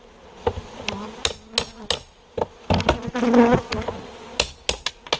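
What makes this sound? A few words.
pry bar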